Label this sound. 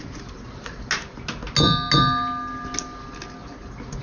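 mixing bowl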